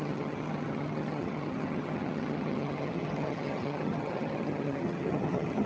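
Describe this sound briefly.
Wind blowing across the microphone on the open deck of a cargo ship under way.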